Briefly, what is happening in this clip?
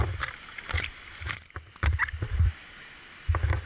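Water splashing and sloshing against a kayak and its boat-mounted camera in sharp, irregular bursts, splashed on to rinse the lens.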